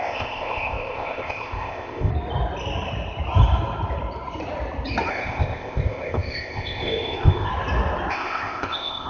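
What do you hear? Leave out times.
Badminton rackets striking shuttlecocks in sharp ticks, with players' footsteps thudding on the court, over a background babble of voices in a large indoor sports hall.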